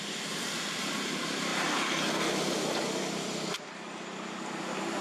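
Steady outdoor background noise that swells and fades about two seconds in, then a sharp click near four seconds where the sound cuts abruptly to a lower level.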